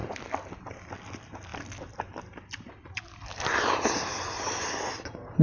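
Close-up chewing with small wet mouth clicks as someone eats rice and omelet curry with their hand. About three seconds in there is a hiss of about two seconds. Near the end comes a loud, short vocal hum that falls in pitch.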